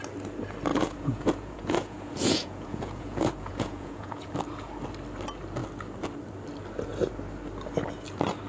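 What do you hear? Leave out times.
Metal spoon and fork clinking and scraping against a ceramic plate and soup bowl, many short sharp clinks scattered through, with close-miked chewing between them.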